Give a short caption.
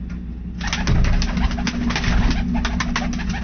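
Pigeons' wings flapping in a flurry.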